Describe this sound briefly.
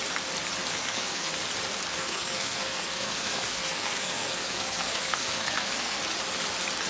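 Steady rain falling: an even hiss dotted with small drop ticks. Underneath, a single steady tone is held throughout, an added frequency tone.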